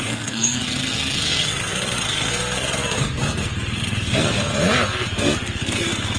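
Husqvarna TE 150 two-stroke enduro bike engine revving in short blips, the pitch rising and falling several times, with a second dirt bike running alongside.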